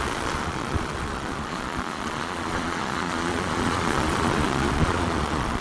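Small sea waves washing and breaking over rocks along a rocky shore, a steady rush of surf that swells a little about four seconds in, with wind rumbling on the microphone.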